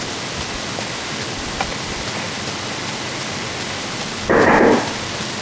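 Loud, steady hiss of a low-quality camera's recording noise, with a brief rustling bump about four and a half seconds in.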